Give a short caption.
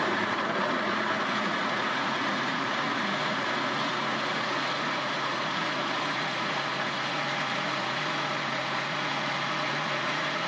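Electric countertop blender running steadily as it purées fresh tomatoes and peppers with a little water.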